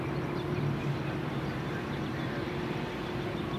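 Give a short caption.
Railroad diesel engine running steadily, a constant low drone without change in level.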